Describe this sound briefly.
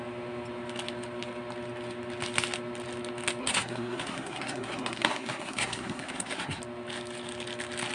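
Black plastic courier pouch being pulled open and handled by hand: irregular crinkling and rustling with sharp crackles, over a steady electrical hum.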